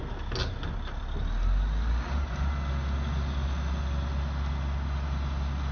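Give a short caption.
An RC dump truck's simulated diesel engine sound, running as a steady low drone.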